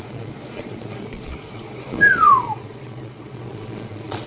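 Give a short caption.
Cardboard box and plastic packaging handled while a microphone box is opened: several sharp knocks and clicks and some rustling.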